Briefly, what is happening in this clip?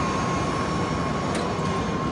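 Steady distant vehicle or machinery rumble outdoors.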